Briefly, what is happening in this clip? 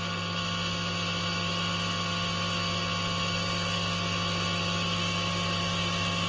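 Home-made table saw built on a thickness planer, running without cutting: the blade and motor keep up a steady, even hum with a high whine.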